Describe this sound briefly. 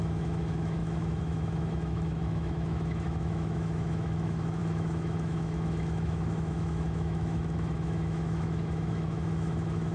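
Small boat's outboard motor running steadily at an even speed, a constant droning hum with no change in pitch.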